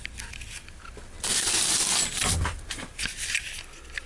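Handling noise: a rough scraping rustle lasting about a second, then a sharp knock and a few lighter clicks.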